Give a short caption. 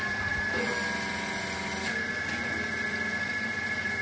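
Electric motor and hydraulic pump of a 10-ton hydraulic press's power pack running steadily, a continuous whine over a low hum.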